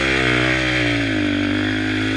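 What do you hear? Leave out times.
2006 Yamaha Raptor 350 ATV's single-cylinder four-stroke engine running while the quad is ridden, its pitch rising and falling with the throttle.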